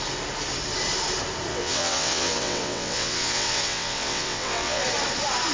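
1 kW fiber laser cutting head cutting sheet steel: a hiss of gas from the cutting nozzle that comes and goes in stretches of a second or two, loudest from about one and a half seconds in.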